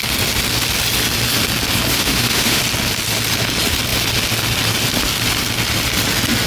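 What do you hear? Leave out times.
A T-bone steak sizzling on the grate of a charcoal kettle grill, with crackling from the hot briquettes underneath.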